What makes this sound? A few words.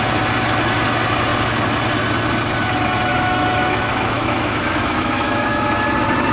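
milling machine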